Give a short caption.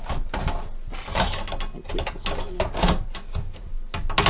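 Metal top cover of a Dahua NVR being lifted, repositioned and slid forward onto the chassis: a run of small metal clunks and scrapes.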